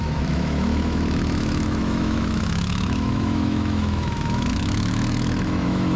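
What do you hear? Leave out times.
Quad bike (ATV) engine under way off-road, the engine note rising and falling as the throttle opens and closes.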